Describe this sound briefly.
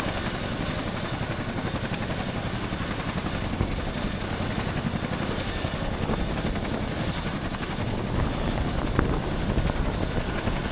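Boeing CH-47 Chinook's twin-turbine engines and tandem rotors running on the ground during warm-up: a steady, dense rotor beat with a thin high whine over it. It grows a little louder.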